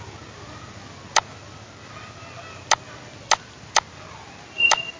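Five sharp computer mouse clicks at uneven spacing, over quiet room tone.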